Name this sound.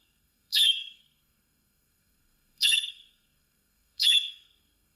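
budgerigar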